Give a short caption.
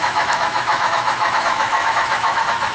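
HO-scale model steam locomotive and its train running along the track: a steady mechanical running noise with fine rapid ticking.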